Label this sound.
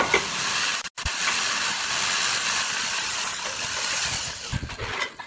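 power drill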